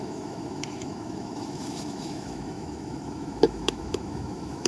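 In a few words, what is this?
egg cracking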